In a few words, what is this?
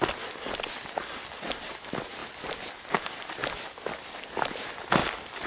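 footsteps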